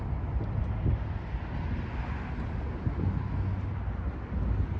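City street ambience: a steady rumble of road traffic, with a low engine hum growing stronger near the end.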